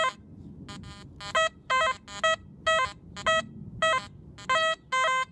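XP Deus metal detector sounding repeated short target tones, about two a second, as the coil is swept back and forth over a buried target. The first few tones shift in pitch, then they settle into an even, repeating beep: a good signal.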